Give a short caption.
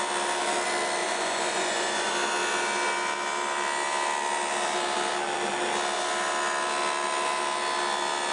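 A power woodworking tool running steadily as it cuts wood.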